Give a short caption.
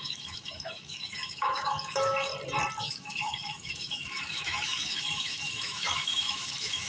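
Whole cumin seeds sizzling and crackling in hot oil in an aluminium pot, the tempering (tadka) stage.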